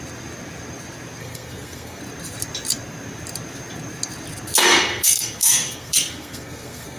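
A new filter and its packaging being handled: a few sharp clicks and rattles come about four and a half to six seconds in, over a steady low background rumble.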